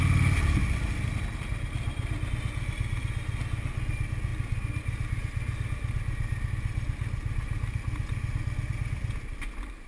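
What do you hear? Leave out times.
Motorcycle engine running as the bike rides along, heard from a camera mounted on the bike.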